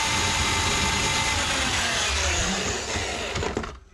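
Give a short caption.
Handheld electric drum drain auger running steadily, its cable spinning in a kitchen sink drain line choked with grease.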